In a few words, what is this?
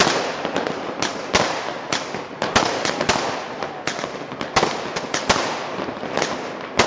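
fireworks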